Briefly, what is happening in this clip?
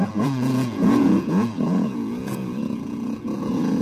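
Single-cylinder two-stroke dirt bike engine (a 2002 Suzuki RM125 with an Eric Gorr 144 big-bore kit) revving up and down as the throttle is worked on a trail ride, its pitch rising and falling continually.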